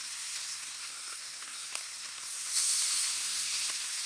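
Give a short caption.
Whole red pomfret fish sizzling in sunflower oil on a hot flat tawa griddle, a steady frying hiss.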